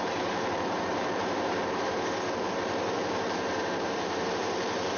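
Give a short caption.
A moving train heard from on board: a steady, loud rumble and rush of steel wheels on rail.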